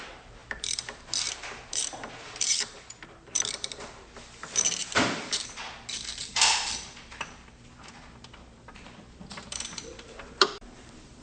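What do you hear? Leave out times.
Ratchet wrench clicking in repeated short runs as bolts are worked loose on the water pump cover of a Honda GL500 Silverwing engine.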